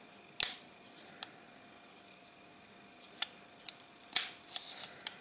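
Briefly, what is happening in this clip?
Plastic fuselage halves of a 1/72 Revell Stearman Kaydet kit clicking and rubbing against each other as they are pressed together and turned in the fingers. There is a series of sharp clicks.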